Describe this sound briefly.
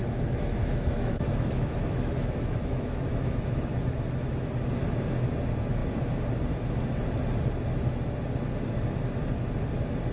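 Steady drone of a truck driving, engine and road noise running evenly.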